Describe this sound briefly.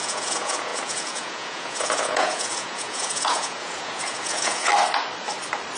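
Scattered light clicks and knocks as the plastic canopy of an Esky Honey Bee King V3 RC helicopter is handled and pushed onto its frame.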